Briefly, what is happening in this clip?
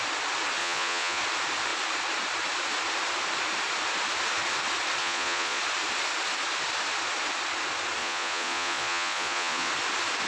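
A steady, loud rushing hiss with no breaks or rhythm.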